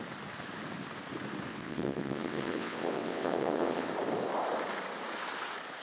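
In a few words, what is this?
skis on snow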